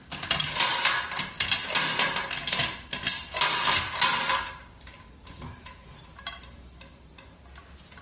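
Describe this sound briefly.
Metal clattering and scraping as the clamps and lid of a portable stainless-steel steam autoclave are undone and the lid is lifted off.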